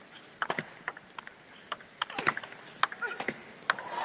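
Table tennis rally: a plastic ball clicking sharply off the rackets and the table in a quick, irregular run of hits.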